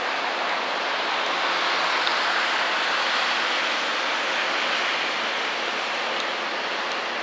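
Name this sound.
rain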